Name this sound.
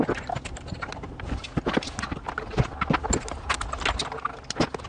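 handling noise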